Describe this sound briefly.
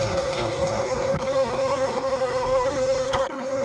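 Ridgid wet/dry shop vacuum running with a steady motor whine while sucking up loose dry soil, grit ticking through the hose.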